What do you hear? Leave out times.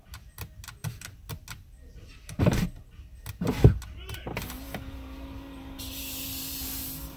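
Electric motors of an Audi A8's rear door sunshade and power window running in turn.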